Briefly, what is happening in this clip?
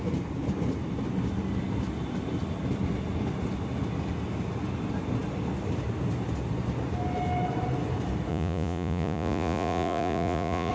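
Suburban EMU local train running along the track, the wheels and carriages rattling in a steady, loud rush, heard from the open doorway of a coach.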